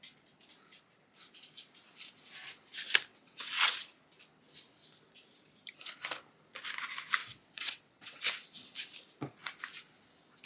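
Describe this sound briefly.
Small paper envelopes rustling and sliding against one another as they are handled and spread out on a wooden tabletop, in irregular bursts with a few light taps.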